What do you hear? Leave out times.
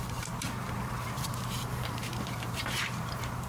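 Plastic Lego bricks clicking and snapping as they are handled and pressed together. The clicks are short and sharp and come at irregular intervals.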